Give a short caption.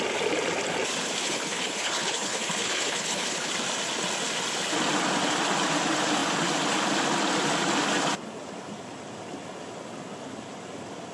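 Small mountain stream cascading over rock.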